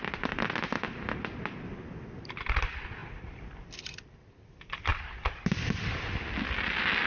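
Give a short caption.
Aerial fireworks display: shells bursting in quick succession with sharp bangs.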